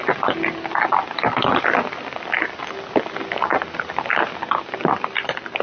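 Rain falling, with large drops landing in dense, irregular sharp taps close by.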